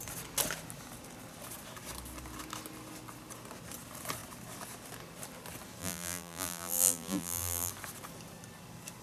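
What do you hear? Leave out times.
Leather lace being threaded and pulled through the palm of a Rawlings baseball glove with a metal lacing needle: intermittent scraping and rustling of leather, with a few sharp clicks.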